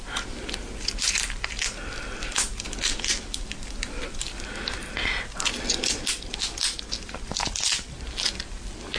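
Hard shell of a raw slipper lobster cracking and tearing as it is pulled off the meat by hand: an irregular run of sharp snaps and crackles.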